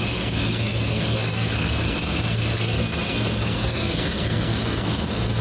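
Steady ambient noise of a metal fabrication workshop floor: an even hiss with a constant low hum underneath.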